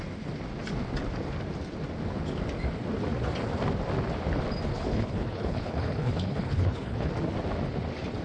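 Wind buffeting the microphone, with choppy lake water splashing and lapping beneath it.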